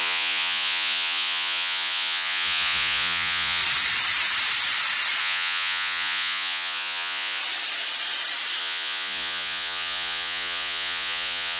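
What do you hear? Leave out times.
Compressed air blasting out of the opened drain valve at the bottom of an Emax compressor's air tank.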